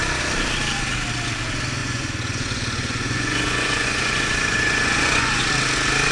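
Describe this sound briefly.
ATV (quad bike) engine running under way on a rough trail, its pitch sweeping up and down several times as the throttle is worked, with a steady high whine over it.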